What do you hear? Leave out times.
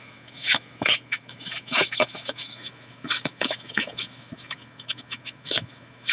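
Trading cards being handled: a faint run of light scrapes and clicks as cardboard cards slide against one another off a stack.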